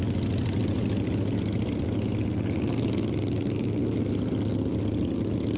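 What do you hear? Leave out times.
Motorcycle engines running steadily in traffic alongside, with a loud, constant low hum.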